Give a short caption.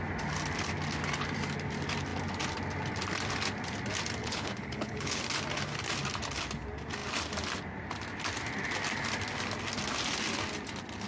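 Clear plastic packaging bag crinkling and rustling as it is handled and closed around a wind spinner, with irregular crackles throughout.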